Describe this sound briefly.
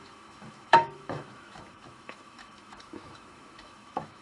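Cooking spoon knocking and scraping against a non-stick frying pan as vegetables are stirred: irregular knocks.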